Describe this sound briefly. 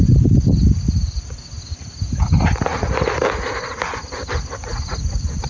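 Wind and handling noise on a phone's microphone, with scattered knocks and taps, over a steady pulsing chorus of insects.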